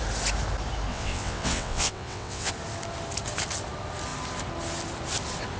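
Footsteps and rustling on grass: a scattering of soft, sharp clicks and scuffs. A low wind rumble stops about two seconds in, and faint steady tones sound under the rest.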